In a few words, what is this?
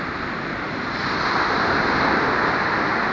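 ocean waves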